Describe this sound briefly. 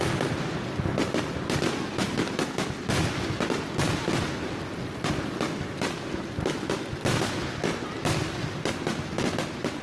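Aerial fireworks display.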